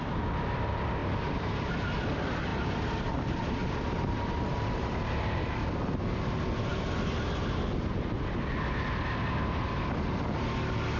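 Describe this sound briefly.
Onboard sound of a Sodi RT10 rental go-kart's engine running continuously at racing speed, its pitch drifting gently up and down with the throttle. Wind noise on the microphone runs underneath.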